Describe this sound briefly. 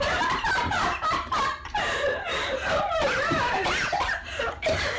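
Two girls laughing hard and squealing, one reacting to a spritz of perfume sprayed into her mouth; loud and almost continuous, with short breaks.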